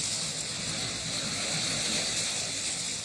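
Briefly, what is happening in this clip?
Rushing, churning water with a steady low rumble.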